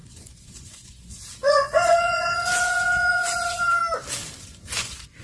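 A rooster crowing once: a stepped opening, a long held note, then a drop in pitch at the end, lasting about two and a half seconds. A short sharp noise follows about a second later.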